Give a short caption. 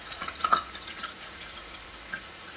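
Fiji water poured from its bottle into a clear plastic cup, heard as scattered splashes and drips.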